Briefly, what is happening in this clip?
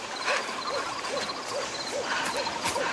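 Night-time animal sounds.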